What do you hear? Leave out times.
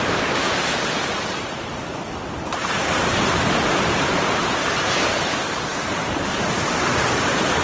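Small freshwater waves on Lake Michigan breaking and washing up a sandy beach.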